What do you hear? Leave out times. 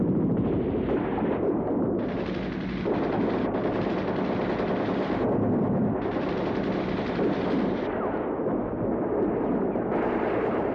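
Dense, unbroken battle gunfire: machine-gun bursts and single shots running together throughout.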